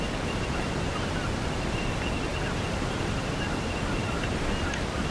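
Steady outdoor background noise, mostly wind on the microphone over open water, with a faint thin high tone and a couple of light clicks near the end.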